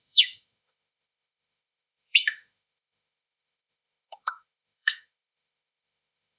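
A few short, sharp clicks over near silence: one just after the start, one about two seconds in, a quick pair about four seconds in, and one more about four and a half seconds in.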